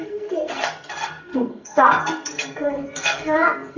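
Stainless steel pot and utensils clinking and scraping as they are handled, with a few sharp metal clinks. A short voice is heard about halfway through.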